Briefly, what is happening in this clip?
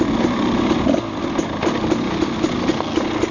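Husqvarna 300 two-stroke dirt bike engine riding under throttle.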